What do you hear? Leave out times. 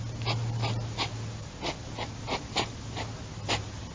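Two hedgehogs foraging in dry leaves.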